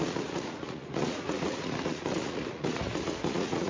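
Aerial firework shells bursting in quick succession, a dense, continuous barrage of bangs with fresh volleys at the start, about a second in and near three seconds.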